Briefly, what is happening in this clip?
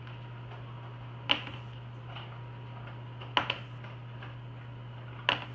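Plastic marker flipped again and again onto a hard polished tabletop.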